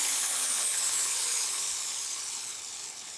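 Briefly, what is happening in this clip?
Corded Makita half-inch drill boring a large-diameter bolt hole through the steel floor of a pickup truck bed, its motor whining with rough cutting chatter.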